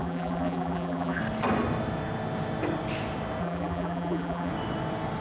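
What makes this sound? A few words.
machinery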